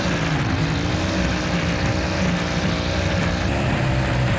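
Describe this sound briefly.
Gas string trimmer running hard while cutting grass and weeds, its engine pitch wavering up and down as it works.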